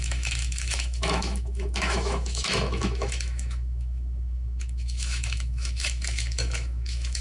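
Crinkling and rustling of small plastic packets being handled, including the sachet of plastic gloves, with one sharper, louder crinkle about two and a half seconds in. A short lull follows, then fainter rustling.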